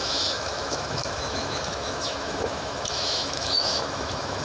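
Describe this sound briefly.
Eating by hand: fingers squishing rice and curry on the plate, and wet chewing and lip smacks, with a few sharp clicks.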